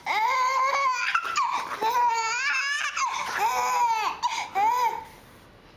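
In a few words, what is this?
baby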